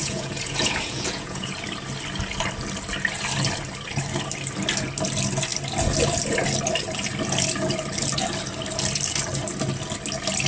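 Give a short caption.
Tap water running steadily into a stainless-steel sink, splashing over a soapy paintbrush and the fingers rinsing its bristles.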